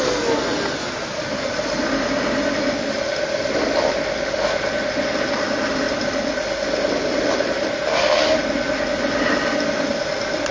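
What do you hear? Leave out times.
Dust extractor switched off and winding down.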